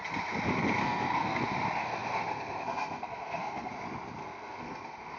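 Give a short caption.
SA137 diesel railcar set passing by.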